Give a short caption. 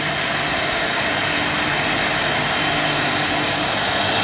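Jam bottling line machinery running: a steady mechanical din from the chain conveyors and motors, with a low steady hum under a broad hiss.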